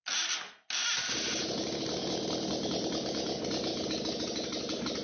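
Citroën GS air-cooled flat-four engine, its carburettor primed by hand with petrol, starting: it fires briefly, falters for a moment, then catches about a second in and keeps running steadily.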